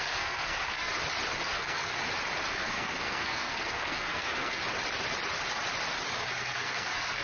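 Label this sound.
applause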